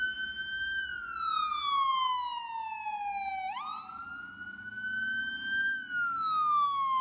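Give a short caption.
Ambulance siren on wail, starting suddenly.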